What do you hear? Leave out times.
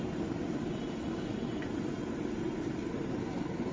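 Steady, even roar of the stove's burner under a large kadai of jalebi frying in oil, with a few faint short high tones over it.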